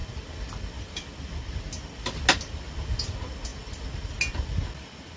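A few light metallic clicks and clinks from metal kitchen tongs and utensils, the sharpest about two seconds in, over a low rumble that fades out near the end.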